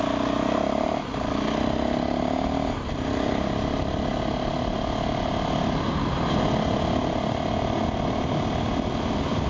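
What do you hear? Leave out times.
Husqvarna dirt bike engine running under way, its pitch rising and falling with the throttle and gear changes, over a steady rough low rumble.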